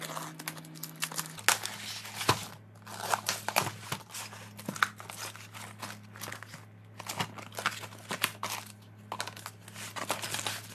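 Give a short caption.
Plastic packaging bags crinkling and rustling as parts of a chainsaw-stand kit are handled out of a cardboard box, with irregular clicks and knocks of plastic parts.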